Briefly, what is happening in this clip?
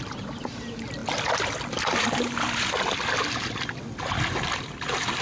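Shallow muddy water splashing and sloshing as a person wades barefoot through it, in uneven swishing steps with trickling between them.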